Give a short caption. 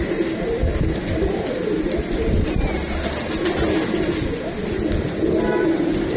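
Domestic pigeons cooing over and over.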